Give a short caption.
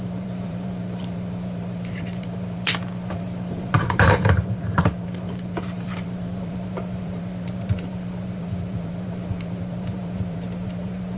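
Scattered clicks and short bursts of clatter from a soldering iron and small tools being handled and set down on a silicone work mat during desoldering, over a steady low electrical hum.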